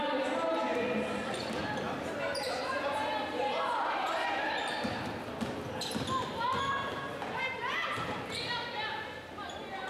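Basketball game in play on a hardwood gym floor: the ball bouncing, sneakers squeaking in short high chirps, and players' and spectators' voices, all echoing in a large gym.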